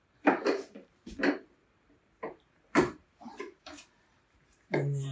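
A scattering of short plastic clicks and knocks from the release tabs and cover of a John Deere 3025E's fuse panel being pushed and worked by hand, with a brief muttered voice near the end.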